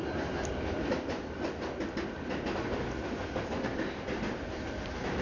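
Sotetsu 12000 series electric train running, heard inside the passenger car: a steady loud rumble of wheels on the rails with scattered clicks over rail joints, and a faint steady whine from its Mitsubishi IGBT-VVVF inverter drive.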